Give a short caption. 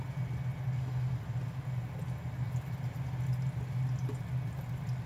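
A washing machine running, a loud steady low hum with water noise.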